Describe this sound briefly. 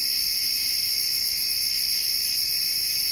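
Steady evening chorus of crickets and grasshoppers, several high-pitched trills going on without a break.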